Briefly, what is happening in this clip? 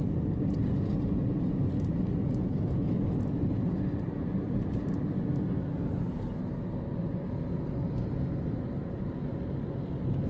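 Road and engine noise inside a car moving at highway speed.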